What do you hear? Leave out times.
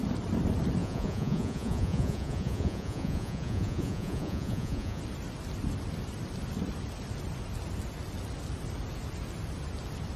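Steady rain with two rolls of thunder.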